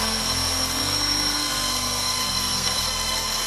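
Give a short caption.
Electric chainsaw mill running through a cut: a steady motor and chain whine with sawing noise.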